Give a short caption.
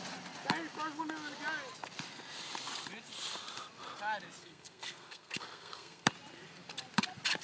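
Pickup basketball game on an outdoor asphalt court: scattered thuds of the ball bouncing and sneaker footsteps running, with players' voices and shouts coming and going.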